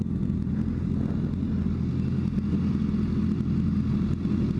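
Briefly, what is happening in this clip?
Honda CB650F inline-four motorcycle engine heard from the bike itself.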